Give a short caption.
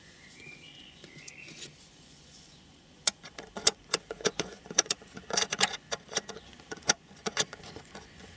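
Small clicks and scrapes of a screwdriver tip and pliers on the plastic twist-lock bulb holders in the back of a car radio display unit.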